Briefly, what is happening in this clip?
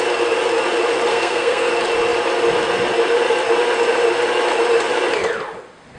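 Electric stand mixer running at low speed, its flat beater working flour into a stiff cookie dough; the motor whine rises slowly in pitch as it goes.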